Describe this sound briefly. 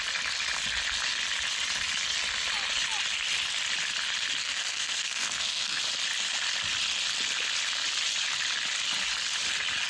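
Chicken pieces sizzling steadily in hot oil in a pot, with a wooden spatula stirring and turning them.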